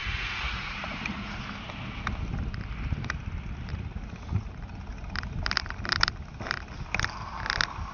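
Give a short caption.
Riding a bicycle: a steady rumble of tyres and wind on the microphone.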